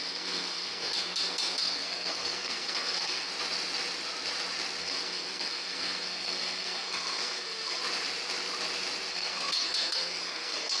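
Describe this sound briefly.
Onion, capsicum and fried paneer sizzling in a steel pan while a metal spoon stirs them.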